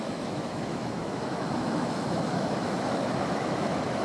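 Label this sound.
noise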